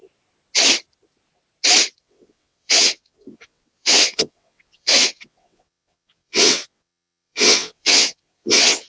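Sharp, forceful exhalations through the nose, about one a second and a little quicker near the end: a yogic breathing exercise of the kapalabhati kind.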